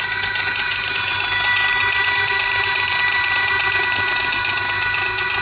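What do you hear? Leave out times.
Small electric motor driving a DIY camera slider through a pulley and toothed belt.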